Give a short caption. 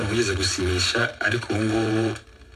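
Speech: a voice talking with a radio-like sound.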